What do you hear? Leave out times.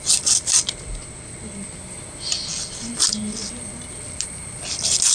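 Kitchen knife scraping the scales off a pearl spot fish on a cutting board, in fast repeated strokes. The strokes come in three spells with short pauses between.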